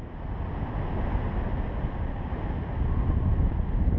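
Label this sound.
wind noise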